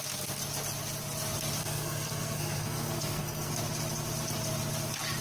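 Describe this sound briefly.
New Holland TCE 50 tractor's diesel engine running steadily under load while its Agricom flail mower shreds weeds, with sharp cracks now and then as the flails strike sticks and debris.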